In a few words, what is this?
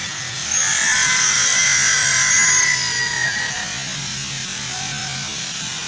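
animal calls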